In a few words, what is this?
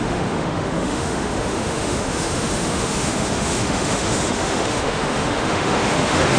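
ocean surf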